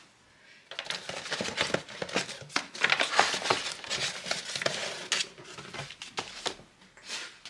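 Crinkled brown kraft packing paper and cardboard rustling and crackling as a parcel is unpacked by hand, starting about half a second in.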